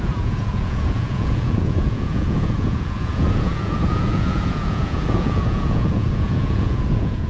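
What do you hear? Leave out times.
Hang glider in flight on a landing approach: strong wind rushing over the microphone, with a thin whistling tone that rises slightly and falls back.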